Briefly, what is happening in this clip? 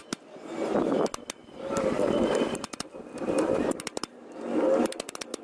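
Screwdriver working the screws out of a Honda CD-70's clutch pressure plate.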